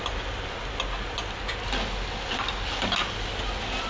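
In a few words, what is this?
spoon and pot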